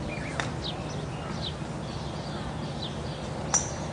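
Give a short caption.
Small birds chirping in short, scattered calls over a steady low background noise, with two brief clicks.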